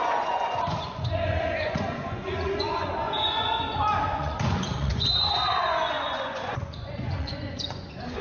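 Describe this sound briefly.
Volleyball rally in a large gym: the ball is struck again and again and hits the hardwood floor, and players shout calls and cheer in bursts. The hall makes it all echo.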